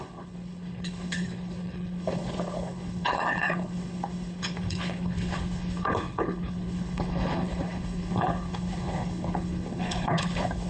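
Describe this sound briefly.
Kitchen knife cutting carrots on a wooden cutting board.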